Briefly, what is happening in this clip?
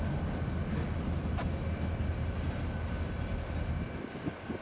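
Six-axle diesel-electric locomotive running as it slowly pulls passenger cars around a tight curve, with a steady high squeal from the wheel flanges.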